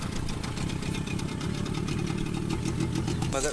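Small outboard motor, pull-started by hand, running steadily with a rapid even beat. A man's voice comes in near the end.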